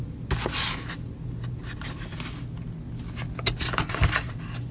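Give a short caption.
Cardboard box and oil filter being handled and turned over: bursts of scraping and rubbing of cardboard with a few sharp knocks.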